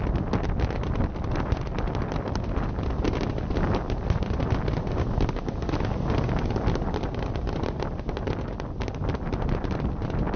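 Fireworks going off over the sea: a steady rumble of distant bursts with many small crackles, and a sharper bang every two or three seconds, under wind buffeting the microphone.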